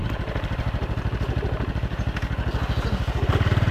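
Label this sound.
moped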